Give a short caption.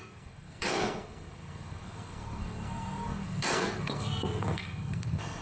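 Hammer blows on the steel yoke and cross of a tractor drive shaft's universal joint as the cross is knocked out to be changed. The blows are sharp metallic knocks, struck singly or in quick pairs with pauses between, and metal parts clink lightly in between.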